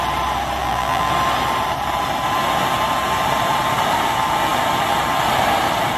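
BernzOmatic hand torch burning with a steady hiss, its flame heating an aluminium ATV shock body to loosen the threaded compression valve assembly.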